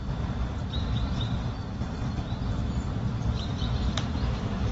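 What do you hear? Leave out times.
Short high bird chirps scattered throughout over a steady low background noise.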